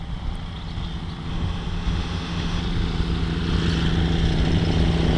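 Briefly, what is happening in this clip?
Quicksilver MX ultralight floatplane's two-stroke engine and propeller running as it skims along the pond surface.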